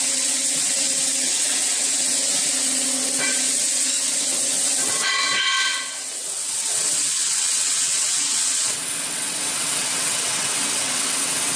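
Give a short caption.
Oxy-fuel cutting torch on a CNC table: the steady hiss of the preheat flame.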